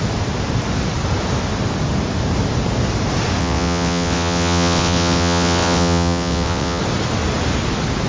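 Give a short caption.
Ocean surf breaking on a rocky shore.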